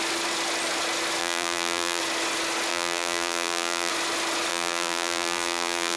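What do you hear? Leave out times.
ISEKI Japan-series rice combine harvester running close by while cutting rice, its engine, cutter and threshing mechanism making a loud, steady mechanical din.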